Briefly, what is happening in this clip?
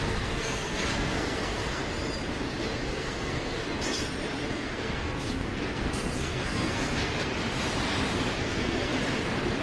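Double-stack intermodal freight train's well cars rolling past: a steady rumble with the wheels clicking over the rail joints.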